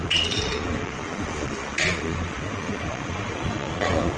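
Steady low background hum with two short, sharp knocks, about a third of a second in and about two seconds in, as a sauce bottle is shaken over a steel bowl; another knock comes near the end.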